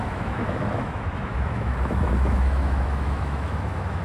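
Road traffic: cars driving past on the road, with a low rumble that swells about two seconds in.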